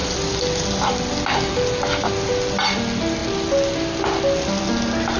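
Butter sizzling as it melts in a hot nonstick frying pan. A plastic spoon stirring it knocks against the pan a few times.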